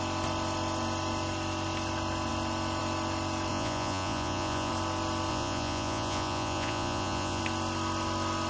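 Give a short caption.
Small speaker of a homemade Bluetooth amplifier giving off a steady electrical hum made of several held tones, the amplifier idling with no phone yet paired to it.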